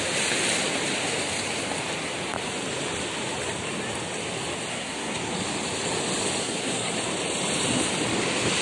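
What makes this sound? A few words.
sea waves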